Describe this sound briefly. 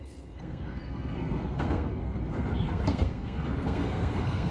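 JR Musashino Line commuter electric train pulling out.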